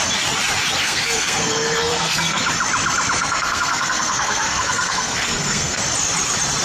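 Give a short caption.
Outdoor nature ambience: a high insect chirp pulsing steadily, with birds calling and trilling at intervals.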